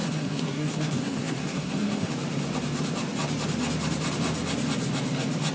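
Chalk pencil scratching on drawing paper, faint, in many quick short strokes as colour is shaded in, starting about a second in.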